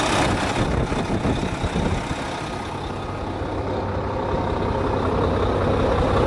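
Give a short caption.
Mack dump truck's diesel engine idling steadily, heard close up in the open engine bay.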